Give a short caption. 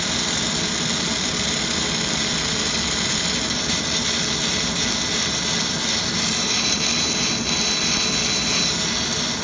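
Fiber laser marker engraving a metal plate: a steady hiss and sizzle as the beam hatches across the metal.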